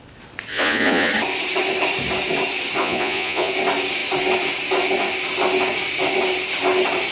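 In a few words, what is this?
toy motor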